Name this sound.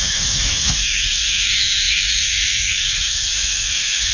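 cicada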